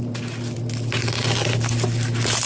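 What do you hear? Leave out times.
A taped cardboard mailer being opened by hand: packing tape tearing and peeling, with cardboard and paper rustling and crinkling and sharp little clicks and taps.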